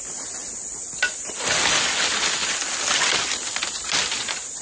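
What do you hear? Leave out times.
Wood being handled for shelter building: scattered sharp knocks and snaps of sticks and branches, about a dozen, with two short stretches of rustling, over a steady high hiss.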